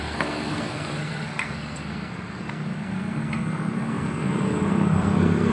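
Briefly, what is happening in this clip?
A motor vehicle engine runs nearby.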